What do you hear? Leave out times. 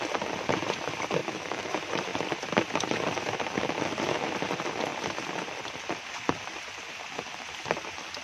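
Steady rain falling on tropical forest foliage, a muddy path and an umbrella held overhead, with many sharp, close drop strikes through the hiss.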